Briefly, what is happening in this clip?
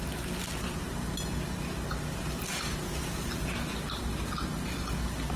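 A person biting into and chewing a crispy fried chicken zinger burger.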